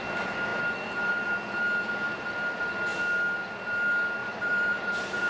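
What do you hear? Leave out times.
Diesel garbage truck running with a high steady tone over the engine and scattered clanks.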